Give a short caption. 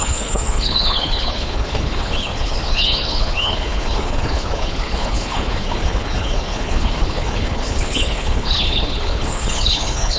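Birds chirping in the background.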